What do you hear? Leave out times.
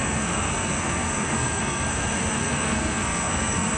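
A biomass gasifier plant running: a steady mechanical drone from its blower fans and syngas burner, with a few steady high whines.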